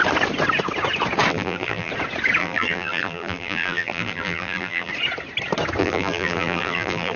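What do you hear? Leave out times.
A large flock of chickens clucking and chattering continuously.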